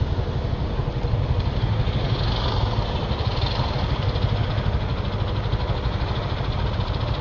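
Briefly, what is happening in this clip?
Motorcycle engine running as the bike slows for a traffic light.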